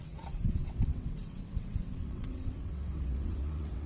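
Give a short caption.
Dried red chillies being snapped in two by hand over a steel plate: scattered dry snaps and crackles.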